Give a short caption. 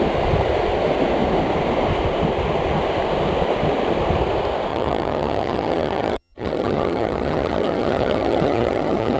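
Fast river water rushing steadily over a stony bed.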